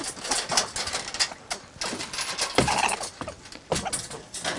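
Wire-mesh live trap rattling and clinking as it is carried and set down with a prairie dog inside: a faint run of irregular metallic clicks and knocks.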